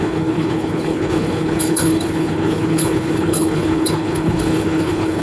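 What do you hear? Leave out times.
Chapati dough being handled and rolled out in a kitchen: faint small clicks and ticks.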